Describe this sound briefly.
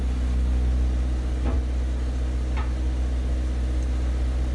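1941 Vivian diesel engine running steadily in the tug's engine room, a deep even rumble.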